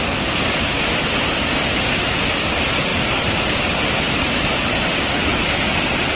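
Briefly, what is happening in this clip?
Waterfall pouring onto rocks and into a pool, a steady loud rush of water.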